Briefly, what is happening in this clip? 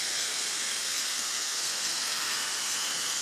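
LNER K4 steam locomotive's safety valves blowing off.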